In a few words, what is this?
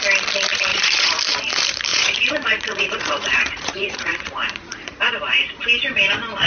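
plastic wrapper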